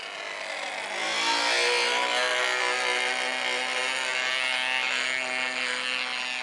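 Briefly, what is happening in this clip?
Radio-controlled model airplane's engine passing close overhead: it gets steadily louder.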